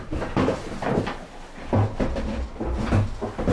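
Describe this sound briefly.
Someone rummaging through kitchen cabinets: irregular knocks and clatters of cans and dishes being moved about.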